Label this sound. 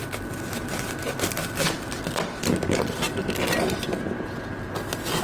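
candy apple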